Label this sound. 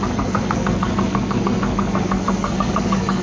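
boat engine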